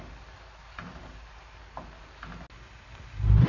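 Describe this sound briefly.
Diced onions and garlic frying with a soft, steady sizzle in a stainless steel skillet while a wooden spoon stirs them.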